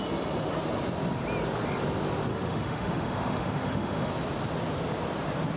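Steady city traffic noise as a hybrid double-decker bus (a New Routemaster) drives past through a junction, its engine and tyre noise holding at an even level.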